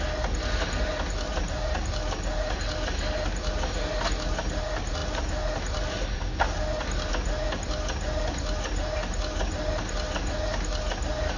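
Epson EcoTank inkjet printer printing slowly in high-quality mode: a faint, steady mechanical whir with a short, regularly repeating pattern as the print head works across the page and the paper feeds out.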